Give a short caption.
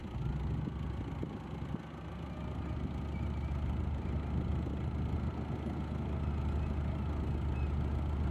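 Diesel engine of a small Mitsubishi BD2G crawler bulldozer running.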